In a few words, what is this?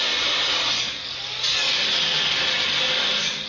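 cutting tool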